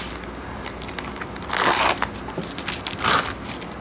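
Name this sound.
crinkling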